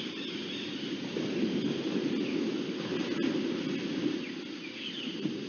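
Paper pages of a hand-held flipbook riffling under the thumb, a steady fluttering rustle.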